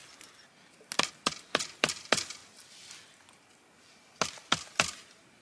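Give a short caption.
Copper axe head chopping into the base of a young aspen trunk: sharp chopping strikes in bursts of several quick blows, with short pauses between the bursts.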